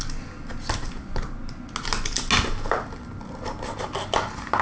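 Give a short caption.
Plastic shrink-wrap crinkling and tearing as a trading-card box is unwrapped, with scattered sharp clicks and taps of the cardboard box being handled.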